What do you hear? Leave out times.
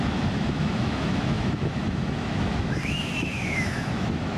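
Heavy Atlantic breakers crashing: a steady, deep rumble of surf, with wind buffeting the microphone.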